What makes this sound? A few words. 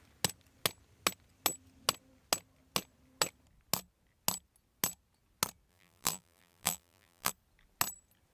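clinking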